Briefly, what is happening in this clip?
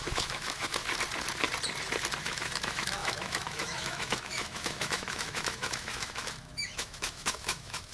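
Bundle of stiff broom fibres whisking a white wall-paint mixture in a plastic bucket: a fast, wet swishing and scratching of bristles through the paint and against the bucket.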